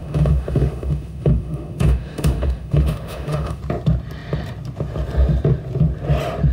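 Scissors snipping through a stiff plastic blister pack, with irregular clicks and crackles of the hard plastic as it is cut and handled, one sharper click a little over one and a half seconds in.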